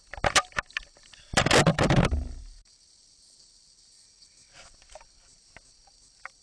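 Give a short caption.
Underwater sound picked up by a camera handled in a swimming pool.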